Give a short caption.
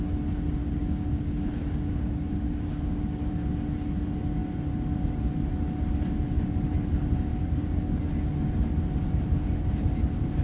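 Cabin noise of a Boeing 787-8 moving on the ground, heard from a window seat beside its Rolls-Royce Trent 1000 engine.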